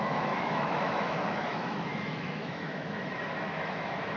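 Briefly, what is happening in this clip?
Bombardier Challenger 300's twin Honeywell AS907 (HTF7000) turbofans running: a high whine over a broad rush, sagging in pitch and loudness as the jet rolls and turns.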